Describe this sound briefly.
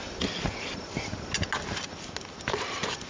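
Metal utensil clinking and scraping against a frying pan and a plastic plate while cooked greens are served onto toast: a few sharp taps.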